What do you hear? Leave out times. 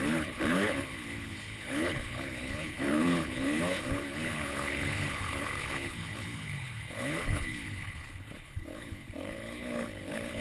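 Dirt bike engine revving hard and easing off over and over as it is ridden round a motocross track.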